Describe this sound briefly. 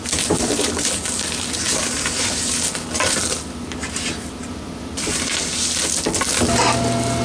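Rubber spatula folding a whipped white mixture into thick chocolate cake batter in a metal bowl: soft wet squishing and scraping, with scattered sharp clicks as it knocks the bowl.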